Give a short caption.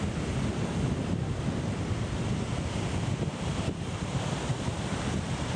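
Strong wind buffeting the microphone in a low, rough rumble, over the steady wash of small waves breaking on the shore.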